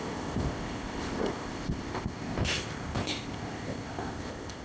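Claw machine's mechanism working: a steady motor hum, with a few sharp clicks and knocks in the middle as the claw closes on a boxed prize and lifts away.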